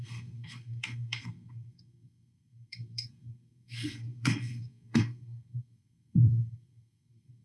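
Sharp clicks from working a computer, with five in quick succession at the start and several more between about two and a half and five seconds in, over a low steady hum. A dull thump near six and a half seconds in is the loudest sound.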